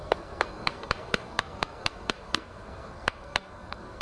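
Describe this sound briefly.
Mallet driving a wood chisel into the trunk of a standing tree.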